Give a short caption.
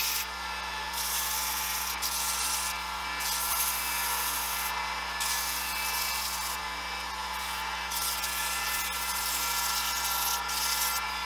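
Wood lathe motor running with a steady hum.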